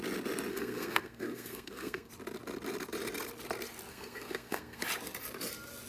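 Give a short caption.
White cardboard mailer box being pried open by hand: cardboard scraping and tearing, with irregular sharp clicks and taps as a cockatoo pokes at the box with its beak.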